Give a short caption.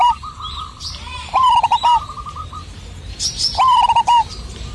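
Zebra dove (perkutut) singing.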